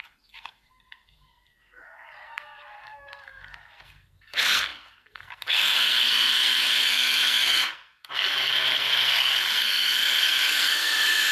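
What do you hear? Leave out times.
Makita cordless impact driver run with no load, its motor spinning freely without hammering.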